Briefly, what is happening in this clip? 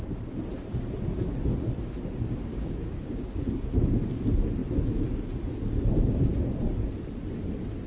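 Rain falling during a thunderstorm, with thunder rumbling on and off.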